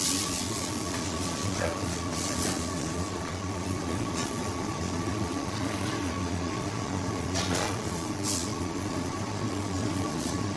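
Electric stand mixer running steadily, its motor humming as the beater turns through cake batter while flour is added, with a few light knocks.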